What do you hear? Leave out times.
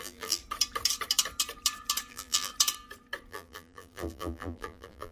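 Small wire whisk beating a thin mix of instant pudding and milk in a stainless steel bowl, its wires clicking rapidly and unevenly against the metal sides.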